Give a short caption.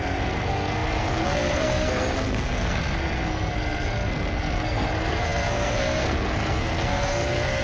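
S5000 open-wheeler's 5.0-litre Ford V8 at racing speed, heard on board. The engine note rises and falls several times as the car accelerates, upshifts and brakes for corners.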